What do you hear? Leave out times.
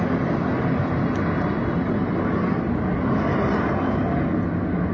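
Loud, steady rushing jet noise from a formation of Aermacchi MB-339 jet trainers flying overhead.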